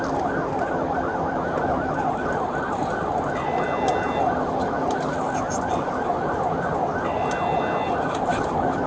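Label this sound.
police siren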